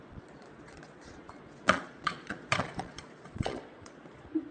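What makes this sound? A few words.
dinner plate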